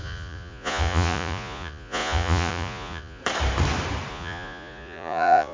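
Badminton rally: three hard racket strikes on the shuttlecock, about a second and a quarter apart, each followed by echo. A player's short shout comes near the end.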